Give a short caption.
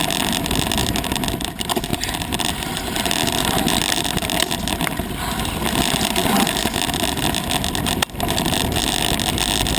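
A mountain bike rattling and rumbling over a rough dirt singletrack, with wind rushing over the action-camera microphone, in a steady loud noise.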